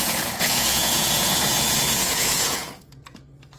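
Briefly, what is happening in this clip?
Food processor grinding cooked, brittle eggshells into fine crumbles.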